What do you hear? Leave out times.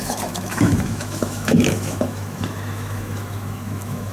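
Kitchen knife chopping a soft roll of meat dog food into cubes, knocking irregularly on a plastic cutting board, over a steady low hum.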